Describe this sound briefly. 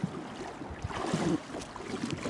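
Water splashing and knocking around a small inflatable dinghy.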